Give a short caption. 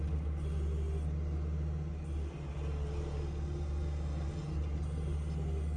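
Farm tractor engine running steadily at a constant pitch while pushing manure, with a couple of brief dips in level.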